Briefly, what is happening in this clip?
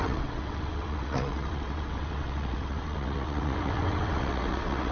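Truck engine running steadily to drive the hydraulics of an HMF Z loader crane as the boom is raised and extended.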